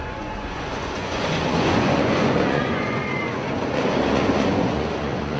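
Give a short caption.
Loud rushing rumble of a roller coaster running at speed along a wooden track, with wind noise.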